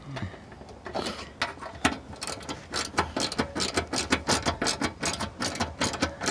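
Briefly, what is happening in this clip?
Hand socket ratchet on an extension bar turning a fastener.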